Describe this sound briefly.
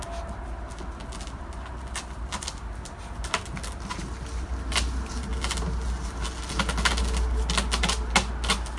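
Airedale terrier puppies' claws and paws clicking and tapping on paving slabs and knocking against a plastic tub.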